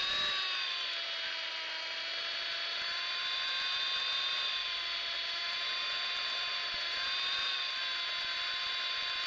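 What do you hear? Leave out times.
MJX F45 RC helicopter in flight, heard close up: a steady, loud whine of several tones from its electric motor, gears and rotor.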